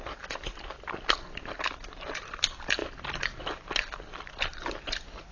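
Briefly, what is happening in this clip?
Close-miked mouth sounds of biting into and chewing braised pork belly and pork ribs: a steady run of short wet bites and chews.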